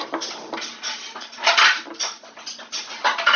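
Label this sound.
woodworking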